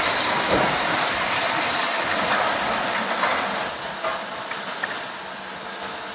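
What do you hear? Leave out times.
Concrete minaret collapsing.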